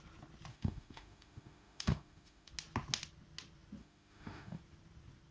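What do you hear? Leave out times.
Kittens playing with boot laces: irregular light taps, scratches and rustles of paws and laces against leather boots and the floor. A faint steady hum runs underneath.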